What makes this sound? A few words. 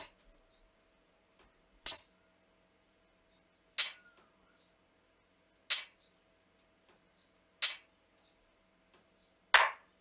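drum samples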